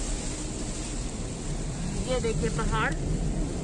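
Car driving in heavy rain, heard from inside the cabin: a steady rumble of road and engine noise with rain on the car. A brief voice-like sound comes a little past halfway.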